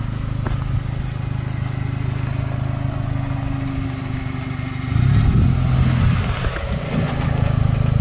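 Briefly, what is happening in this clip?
An off-road 4x4's engine runs at low revs as the vehicle crawls over a rocky trail, with occasional knocks and scrapes from the stones.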